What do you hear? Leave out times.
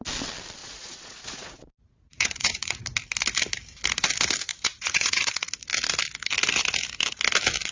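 Slime being squished and pressed by hand: first a soft wet squishing.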